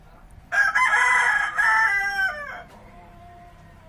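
A rooster crowing once: a loud call of about two seconds that starts just under a second in and drops in pitch at the end.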